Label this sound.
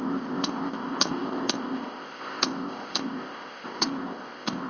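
computer mouse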